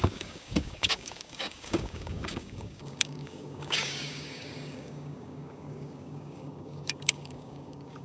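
Knocks and clunks of handling around a bass boat's livewell as a landed bass is put away, with a short whirring swish about halfway. From about three seconds in, a small electric motor hums low and steady.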